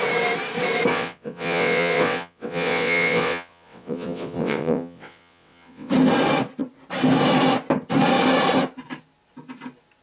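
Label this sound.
drill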